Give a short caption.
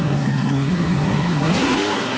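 Drag-race car engines held at steady revs on the starting line.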